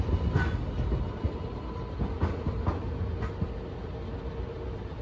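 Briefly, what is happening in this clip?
A Hiroshima Electric Railway Green Mover LEX low-floor tram running past close by.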